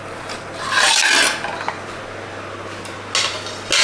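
Kitchenware handled on a stone countertop: a short scraping clatter about a second in, then a light click and a sharp knock near the end as a glass chopping board is set down. A low steady hum runs underneath.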